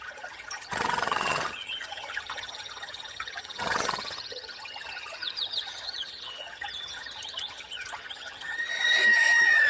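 A horse whinnies loudly near the end, one long call falling in pitch, over birds and insects chirping. Before it come two short rushing blows, about half a second in and again about three and a half seconds in.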